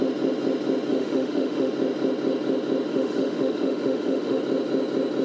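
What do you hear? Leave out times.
Scale RC truck's diesel engine sound running steadily.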